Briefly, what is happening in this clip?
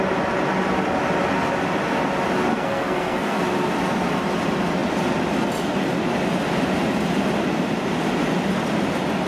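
Long freight train of open wagons rolling steadily through, hauled by a ZSSK Cargo class 131 electric locomotive.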